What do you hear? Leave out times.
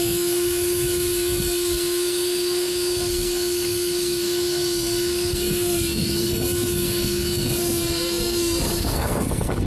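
Random orbital sander running against a fibreglass boat hull, sanding the gel coat with a 2000-grit Abralon pad.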